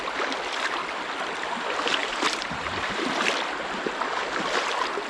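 Shallow river running over a rocky riffle, a steady rush of water, with a few sharper splashes from wading steps about two to three and a half seconds in.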